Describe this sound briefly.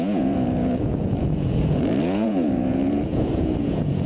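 Yamaha motocross bike's engine being ridden hard, its pitch climbing under throttle and dropping again and again as the rider shifts and backs off, with wind rush, picked up close through a vented action-camera case.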